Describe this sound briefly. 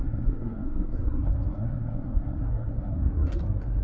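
Mercedes-Benz Sprinter City 45 minibus heard from inside while driving: a steady rumble of the diesel engine and road noise, its pitch drifting gently up and down with speed.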